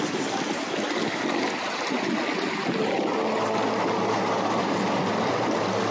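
Outdoor ambient rush, like wind or water, with a low steady engine hum coming in about two and a half seconds in.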